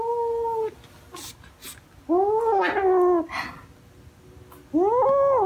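Kitten growling over a fluffy toy held in its mouth, three long, high moaning growls that rise and fall in pitch, near the start, in the middle and near the end. It is a possessive growl: the kitten won't let go of its prey.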